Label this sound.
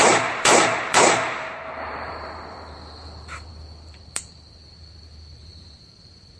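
revolver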